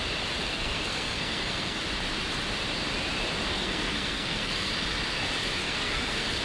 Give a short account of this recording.
Killer cicadas, immensely shrieking, while trecking in the woods around Ban Huai Makhuea Som near the Myanmar border close to Mae Hong Son, Thailand. Ben is running an amazing refugees children school there, and offers informative and relaxing trecking tours.(theres another entry with this sound, it is wrongly located)